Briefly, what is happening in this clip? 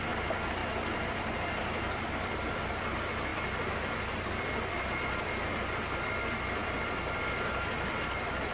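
Fire engine's diesel engine running steadily to drive its water pump while hoses are in use, a low even throb under a dense rush, with a thin steady whine on top.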